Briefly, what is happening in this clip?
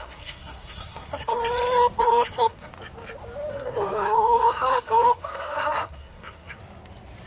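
Backyard hens clucking.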